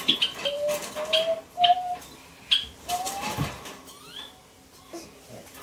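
Wordless vocal groaning, a drawn-out 'ウェ～' ('ugh'), as a few short held notes that creep upward in pitch. A brief rising squeak follows, with scattered knocks and rustling around the voice.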